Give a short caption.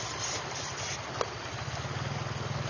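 Small stream running over rocks, a steady rushing.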